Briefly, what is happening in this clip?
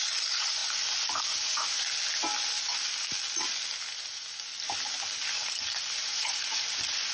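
Chopped onion sizzling in hot oil with whole spices in a stainless steel pan, with a metal spoon stirring and scraping against the pan in many small clicks.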